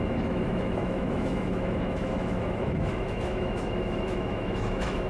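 Cabin of a JR KiHa 11 diesel railcar standing at a platform: the diesel engine idles with a steady hum, and there is one thump about three seconds in.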